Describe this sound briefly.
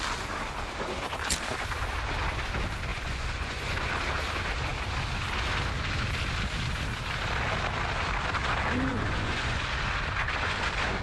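Wind buffeting the on-bike camera's microphone as a loud, steady low rumble while an e-mountain bike rides down a snow-covered track.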